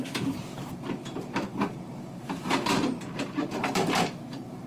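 Plastic flap of a small pet door in a wooden door, knocked and rattled as it is pushed back and forth: a scatter of short knocks and clacks, the loudest about three and four seconds in.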